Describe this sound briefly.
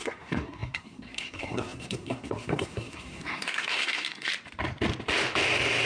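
Plastic clicks and knocks, with ice rattling, as a Ninja personal blender cup has its blade lid screwed on and is turned over onto the motor base.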